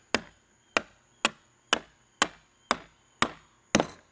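A hammer striking the head of a 1/2-inch carriage bolt, pounding it down through a drilled hole into the wooden tabletop so its square shoulder locks into the wood: about ten sharp blows, roughly two a second.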